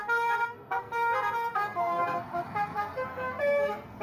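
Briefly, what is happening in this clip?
Bus 'basuri' telolet horn, a multi-tone air horn, playing a fast tune of short stepped notes without a break.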